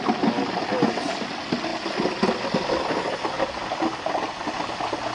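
Turkey-fryer oil at 350 degrees bubbling and crackling hard as a whole turkey is lowered into the pot, over a steady rushing noise.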